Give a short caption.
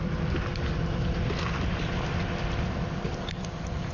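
Snow shovel scraping over a concrete walkway.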